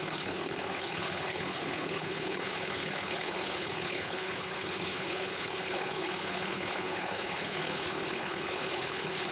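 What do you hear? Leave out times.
Helicopter hovering, its turbine engine and rotor running steadily.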